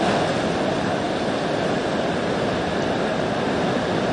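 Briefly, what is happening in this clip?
Ocean surf.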